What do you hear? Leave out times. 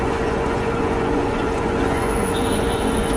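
Mitsubishi manual metal lathe running steadily while a single-point tool cuts an 8 mm pitch thread along a shaft: an even machine noise with a constant mid-pitched whine.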